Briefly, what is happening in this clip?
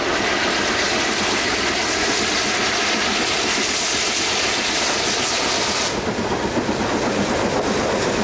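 BR Standard Class 4MT 2-6-4 tank engine hauling a loose-coupled goods train: steam exhaust and wagons rattling over the rail joints, growing louder as it approaches.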